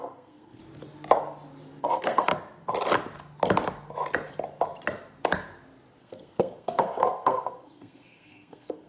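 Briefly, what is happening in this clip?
Green plastic sport-stacking cups clattering as they are rapidly stacked into pyramids and swept back down on a stacking mat.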